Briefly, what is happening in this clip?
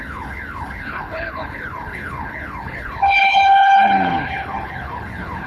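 Level-crossing warning siren wailing in rapid repeated sweeps as an electric suburban train approaches.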